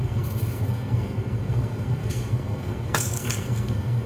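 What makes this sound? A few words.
blender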